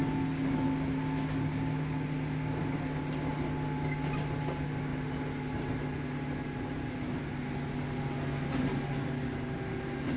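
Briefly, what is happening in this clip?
Running sound inside a JR Kyushu 103 series 1500 subseries motor car: the MT55 traction motors whine in several steady tones over the rumble of the running gear, the pitch sinking slowly as the train runs along.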